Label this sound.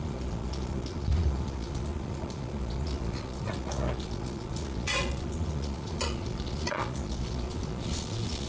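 frying pan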